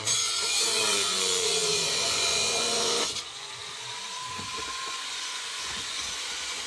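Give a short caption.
Handheld angle grinder grinding the metal of a frying pan.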